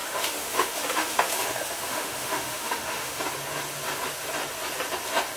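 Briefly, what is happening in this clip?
Water boiling violently and hissing off as steam inside a steel cannon tube, as about 40 pounds of 1,000-degree outer tube shrinks onto the water-cooled inner tube.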